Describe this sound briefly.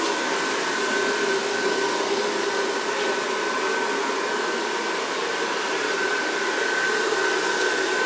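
The electric blower fan of an inflatable Christmas train decoration running steadily, a constant whir with a steady whine in it.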